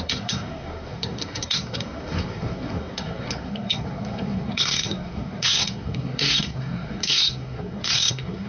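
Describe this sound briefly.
Socket ratchet wrench tightening the mounting bolts of a marine diesel's fresh water pump.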